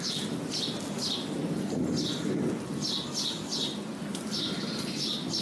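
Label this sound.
thunder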